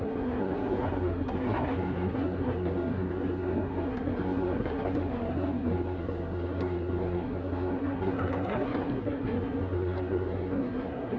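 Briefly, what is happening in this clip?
Caterpillar 318C excavator's diesel engine and hydraulics running steadily at working speed, heard from inside the cab, with a few short knocks and clanks while the machine swings and works its boom.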